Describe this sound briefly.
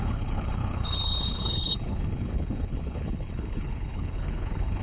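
Mahindra Arjun Novo 605 Di-i 4WD tractor's four-cylinder diesel engine running under load as the tractor pulls out of a flooded paddy field onto the bank.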